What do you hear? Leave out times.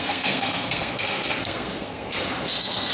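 Glass test tubes clinking and knocking against one another and a wooden rack as they are handled, a quick run of small sharp clicks with a brief glassy ring now and then.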